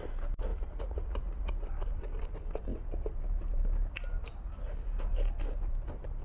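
Close-up sounds of biting and chewing fried food skewers (zha chuan'r): irregular wet clicks and snaps as pieces are bitten off the sticks and chewed, over a steady low hum.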